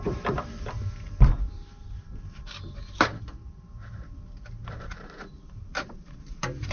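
Scattered clicks and metal knocks of steel box section being set and clamped in the vise of a metal chop saw, with the saw not running; the loudest knock comes about one and a half seconds in.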